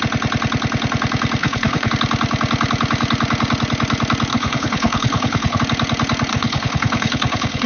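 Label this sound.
pump engine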